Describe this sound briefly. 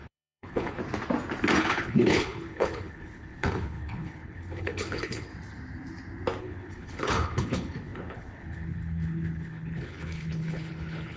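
Clunks and taps of a plastic funnel and coolant jug being handled at a radiator filler neck.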